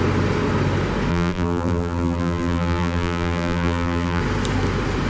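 John Deere utility tractor's diesel engine running steadily at low speed, pulling a flatbed trailer, with an even low drone.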